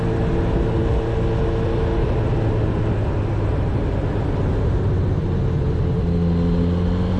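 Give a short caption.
Honda CB1000R's inline-four engine running while the bike is ridden, under steady riding noise.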